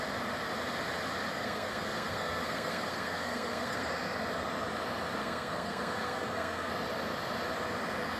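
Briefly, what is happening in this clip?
Engine of a remote-controlled tracked house tug running steadily as it crawls along, pulling a modular home.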